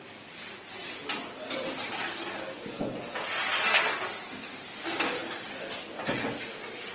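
Irregular wooden scraping and knocking as bakery equipment is slid and set down, with several longer scrapes, the loudest about three and a half seconds in.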